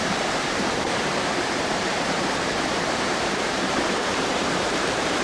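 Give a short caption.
Steady rush of water tumbling over rocks in a mountain stream, with a waterfall upstream.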